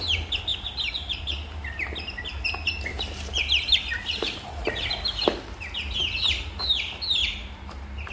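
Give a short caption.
A group of young chicks and ducklings peeping constantly, many short, high chirps overlapping in quick succession, over a low steady hum.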